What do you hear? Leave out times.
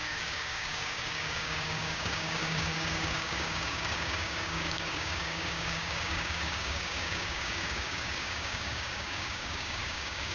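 Model trains running on a layout.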